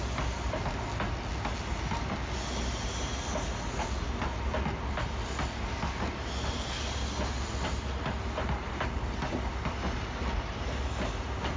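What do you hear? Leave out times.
East Midlands Railway High Speed Train departing.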